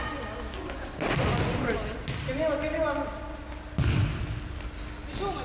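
A futsal ball being kicked and bouncing on the hard indoor court: two loud, echoing thuds, one about a second in and another about three and a half seconds in, with players' shouts between them in the large hall.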